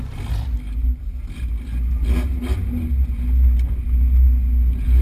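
Suzuki Samurai's engine running under load as it climbs over rough off-road ground, a steady low drone heard from inside the cab.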